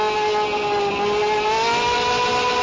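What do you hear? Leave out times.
Tricopter's electric motors and propellers whining, heard up close from the onboard camera.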